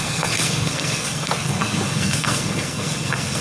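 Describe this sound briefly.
Macaques shifting about on dry leaf litter and handling a leaf: scattered light clicks and crackles.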